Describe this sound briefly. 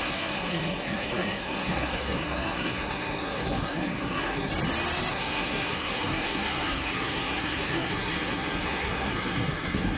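Massey Ferguson tractor's diesel engine running steadily while powering the hydraulic ram that tips a heavily loaded sand trolley.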